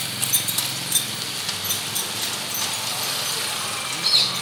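Street background noise with a vehicle engine running steadily, a few light clicks, and a brief high-pitched sound near the end.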